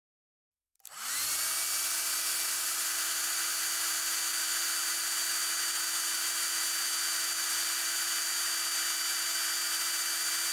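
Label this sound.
hair dryer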